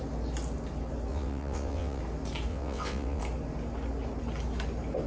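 Close-mouthed chewing of a crispy chicken tender in sticky honey chipotle sauce: faint, irregular wet clicks of mouth and teeth over a steady low hum.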